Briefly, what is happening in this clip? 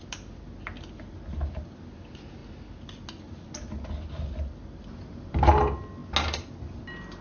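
Small knife trimming the ends off flat green beans over a stainless steel colander: scattered light clicks and taps.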